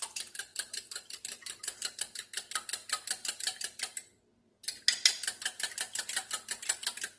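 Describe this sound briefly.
Eggs being beaten by hand with a metal utensil in a ceramic bowl.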